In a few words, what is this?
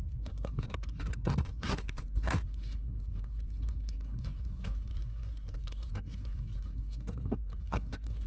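metal parts handling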